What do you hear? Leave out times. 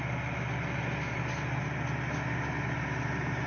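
Shantui SD16 crawler bulldozer's diesel engine running steadily under working load as the dozer moves earth.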